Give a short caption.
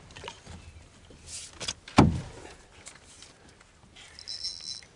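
Handling knocks in a canoe while a bass is netted.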